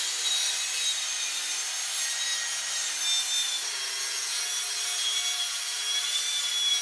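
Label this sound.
circular saw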